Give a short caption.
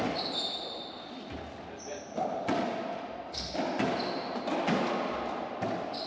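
Racquetball play in an echoing court: repeated sharp smacks of the ball off racquets and walls, with short high squeaks of shoes on the wooden floor.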